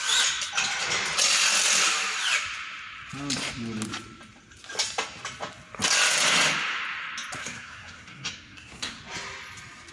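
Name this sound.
power tool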